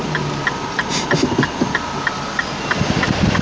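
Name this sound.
turn signal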